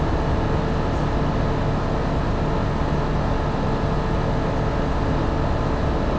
Rijeka, Croatia - Warming Machine
EM 172 (AB60) -> PCM D50